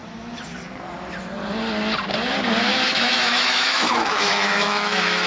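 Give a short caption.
Turbocharged 2.0-litre four-cylinder engine of a modified Lancia Delta Integrale EVO2 race car revving hard, its pitch climbing and falling through the gears.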